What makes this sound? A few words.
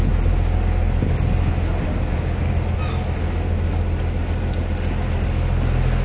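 boat motor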